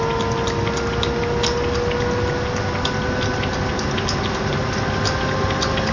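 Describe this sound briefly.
Cat lapping water from a cup: a run of small, irregular wet licking clicks, over a faint steady hum.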